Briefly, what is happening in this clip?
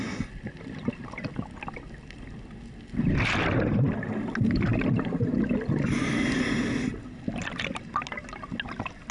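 Scuba diver breathing through a regulator.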